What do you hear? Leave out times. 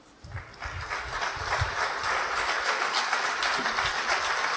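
Audience applauding.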